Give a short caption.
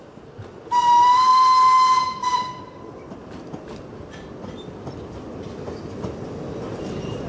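Narrow-gauge steam locomotive whistles.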